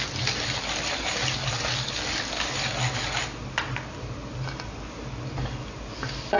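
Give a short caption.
Wire whisk stirring chicken frying batter in a stainless steel bowl: steady wet stirring, with a few sharper knocks.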